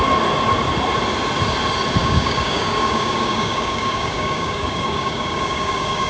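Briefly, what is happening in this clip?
Los Angeles Metro Rail subway train moving through an underground station: a steady high whine over rolling wheel noise.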